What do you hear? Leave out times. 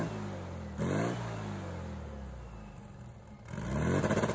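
Turbocharged air-cooled VW Beetle flat-four engine revved in quick blips and held several times at a steady high rev against the 2-step launch limiter, falling back to idle in between.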